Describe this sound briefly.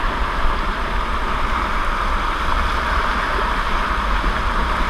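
Whitewater rapids rushing around a kayak as it runs them, heard close up with spray hitting the camera: a steady rush of water with a low rumble underneath.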